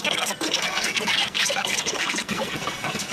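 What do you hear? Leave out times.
Beef and onions in sauce sizzling in a frying pan, a steady hiss broken by frequent small crackles.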